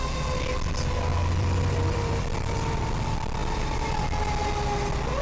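Fire engine's siren winding slowly down in pitch, then spinning back up to a high wail about five seconds in, over the steady low rumble of the truck's engine, heard from inside the cab.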